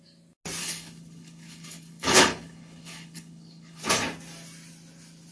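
Crust of a freshly baked baguette crunching as it is broken and handled by hand: two brief crunches about two seconds apart, over a steady low hum.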